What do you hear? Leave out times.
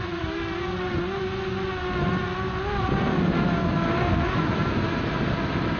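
XK X251 drone's motors and propellers whining as heard from its onboard camera, over a rush of air. The pitch wavers with the throttle.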